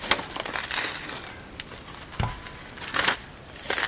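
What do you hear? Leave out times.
Paper crinkling and rustling as red peppercorns are poured off a folded sheet into a pepper grinder, the peppercorns crackling and rattling.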